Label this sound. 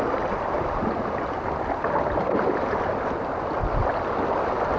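sea waves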